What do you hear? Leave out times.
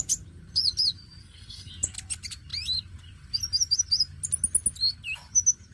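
Caged male van Hasselt's sunbird (kolibri konin) singing busily: rapid high chirps and twittering trills with short gaps, mixed with sharp clicks, over a steady low hum.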